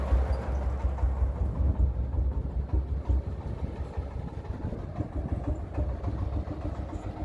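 Engine of a homemade mobile rice-mill vehicle running as it drives off, its strong low hum weakening about three seconds in as it moves away.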